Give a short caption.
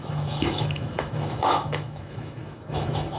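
Hands kneading stiff maida dough in a plate: soft squishing and rubbing of dough against the plate.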